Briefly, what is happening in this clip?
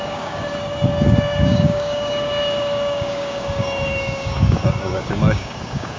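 Electric ducted fan of a foam RC F-18 Hornet jet flying overhead at a distance.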